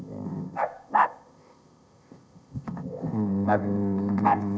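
Shih Tzu–terrier cross puppy barking in short sharp barks, a pair early on and two more later, at a corded electric rotary lawn mower. A little over halfway through the mower's electric motor starts and runs with a steady hum under the barks.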